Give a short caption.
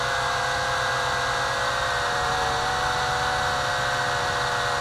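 WLtoys V262 quadcopter's motors and propellers whining steadily in flight, the pitch wavering slightly with the throttle.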